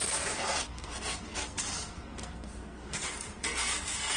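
Scattered light clicks of metal tongs and brief rustling as fried twisted doughnuts and corn dogs are moved around and set down on a wooden cutting board.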